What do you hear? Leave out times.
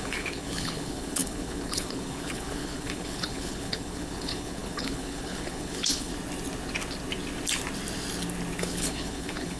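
Close-up mouth sounds of a person eating honey cornbread: chewing with frequent sharp lip-smacks and clicks, over a steady low hum.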